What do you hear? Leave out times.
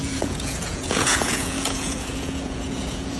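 Ice arena room tone.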